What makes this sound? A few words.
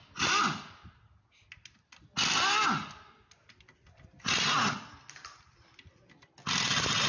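impact wrench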